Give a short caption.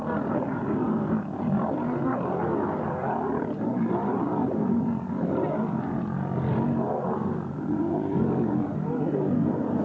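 A pride of lions, a male and several lionesses, snarling and growling as they scuffle together. It is a continuous loud din.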